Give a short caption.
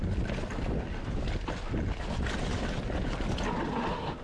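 Wind buffeting the microphone and a mountain bike rattling over rough singletrack on a fast descent, with many short knocks from the tyres and frame hitting the trail.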